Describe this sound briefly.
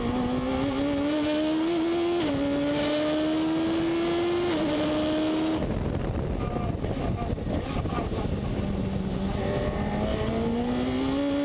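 Reynard Inverter sports racing car's engine heard onboard at race pace: the revs climb again and again through the gears, stepping back at each quick upshift.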